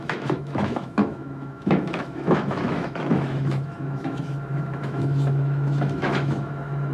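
A door being opened and handled, with a run of sharp knocks and clatters in the first few seconds, over a steady low hum.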